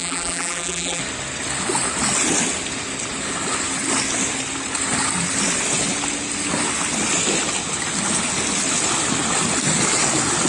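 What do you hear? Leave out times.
Small waves lapping and breaking in foam on a muddy lake shore, a steady wash of water.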